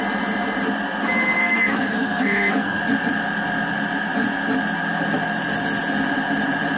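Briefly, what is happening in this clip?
CNC milling machine spindle cutting slots in a metal part with an 8 mm end mill, giving a steady high-pitched whine, a sign that the spindle RPM is too high.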